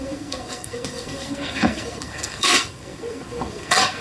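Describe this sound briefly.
Hockey tape being worked around the top of a mini hockey stick to build up a knob.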